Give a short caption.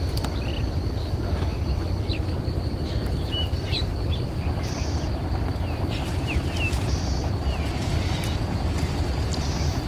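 Rural outdoor ambience.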